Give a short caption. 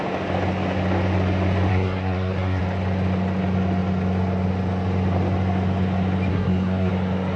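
Kubota DC-70 combine harvester running under load while harvesting rice.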